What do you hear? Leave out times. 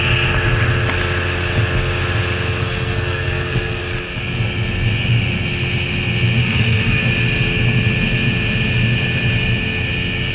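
Small speedboat's 40 hp outboard motor running steadily at speed, with the rush of wind and water spray past the hull.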